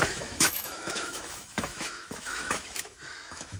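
Scattered soft knocks, scrapes and rustles of cardboard boxes being shifted and pulled out of a cluttered closet by hand.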